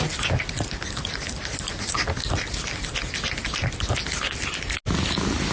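A kitten chewing close to the microphone: a faint, quick, irregular run of small wet clicks. It breaks off about five seconds in.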